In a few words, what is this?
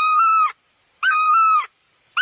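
hornbill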